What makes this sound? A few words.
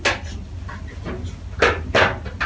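screwdriver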